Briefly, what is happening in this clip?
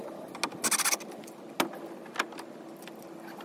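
Cordless drill driving screws into a wooden board.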